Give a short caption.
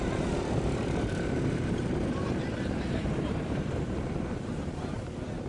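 Scattered voices of a marching crowd over a heavy low rumble of wind on the microphone, with motorcycle engines running among the marchers.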